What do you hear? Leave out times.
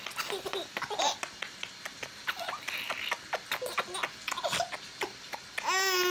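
A baby laughing in high squeals.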